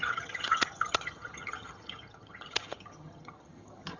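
Water dripping from a water-soaked sharpening stone into its tray: a faint trickle over the first second or so, then a few sharp single drops.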